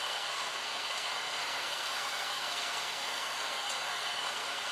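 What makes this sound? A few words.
mower engine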